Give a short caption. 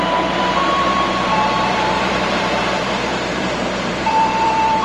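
Passenger train carriages rolling slowly past: a steady rumble of wheels on rail.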